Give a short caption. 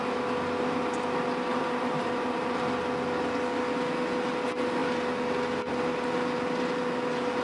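Electric-motor-driven horizontal true stone paint and mortar mixer running steadily: a continuous machine hum with a steady tone.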